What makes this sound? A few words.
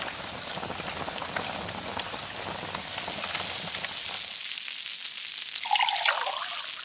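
rain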